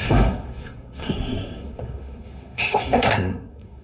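A kitchen drawer knocks as it is pulled open, then ceramic bowls clink against one another as they are handled in the stack, loudest about three seconds in.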